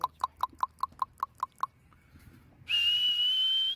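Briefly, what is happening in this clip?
A person clicking their tongue rapidly, about ten clicks.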